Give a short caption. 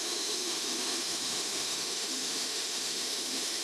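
Dr Bender high-frequency electric diamond-blade saw cutting into heavily reinforced concrete: a steady, loud, high-pitched grinding that runs without a break. Sparks show the blade cutting through the steel reinforcement.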